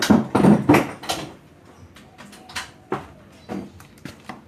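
Knocks and clatter of tools and metal parts being handled while a pressure washer is taken apart: a quick run of sharp knocks in the first second and a half, then scattered single clicks.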